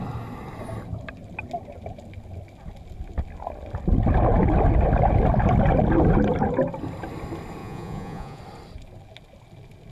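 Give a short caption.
Underwater breathing through a scuba regulator.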